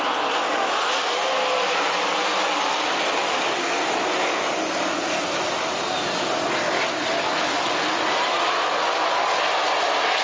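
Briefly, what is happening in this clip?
A field of 360 winged sprint cars racing on a dirt oval, their V8 engines running loud and continuous as the pack circulates, many engine pitches rising and falling over one another.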